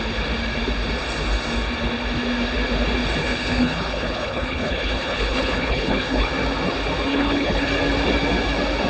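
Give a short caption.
Passenger coaches of an LNER InterCity 225 train rolling past, a steady rumble of wheels on rail.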